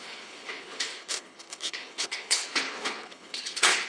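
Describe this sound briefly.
Insulated stainless steel chimney pipe knocking and scraping against metal as it is worked up through the hole in a tin roof: an irregular string of sharp clanks and scrapes.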